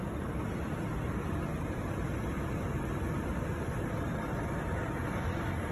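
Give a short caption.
Helicopter engine and rotor noise heard from inside the cabin: a loud, steady rushing drone with a faint thin whine above it.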